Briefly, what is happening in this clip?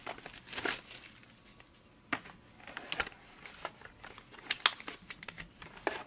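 Trading-card box being opened with scattered taps and rustles.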